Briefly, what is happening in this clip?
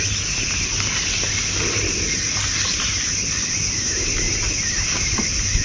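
Steady high insect drone from the mangroves over a low rumble of wind on the microphone.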